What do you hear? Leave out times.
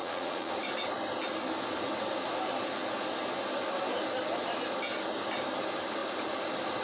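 Steady, loud drone of drilling rig machinery on the rig floor, with a few sharp metal clanks.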